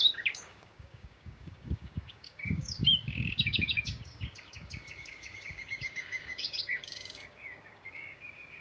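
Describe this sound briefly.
Songbirds singing.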